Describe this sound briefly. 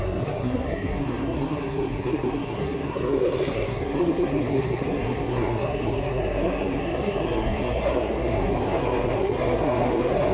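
Toshiba IGBT-VVVF traction inverter and motors of a C751A metro train pulling away from a station, heard inside the car.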